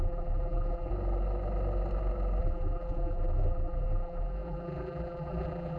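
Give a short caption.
Suzuki DR650's single-cylinder four-stroke engine running under way on a dirt trail.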